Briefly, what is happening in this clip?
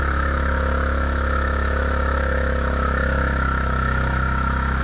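Yamaha Grizzly ATV's single-cylinder engine running steadily while riding along a muddy, flooded trail.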